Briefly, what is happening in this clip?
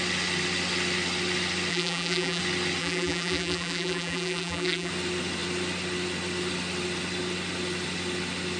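Squeeze film damper test rig shaken in a circular whirl orbit at 100 Hz, giving a steady hum with overtones and an even hiss over it.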